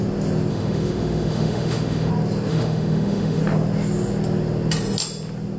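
A knife cutting through a marshmallow biscuit slab on a wooden cutting board, with faint scrapes and ticks of the blade, over a steady low hum. About four and a half seconds in come two sharp knocks of the knife against the board.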